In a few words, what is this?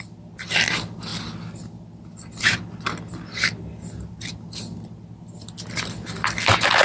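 paper rustling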